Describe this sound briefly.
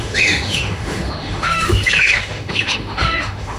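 Cockatiel chirping.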